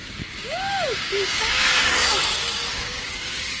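Zip line trolley running along the steel cable: a hiss that swells to a peak about halfway through and then fades as the rider goes by. A short tone rises and falls about a second in.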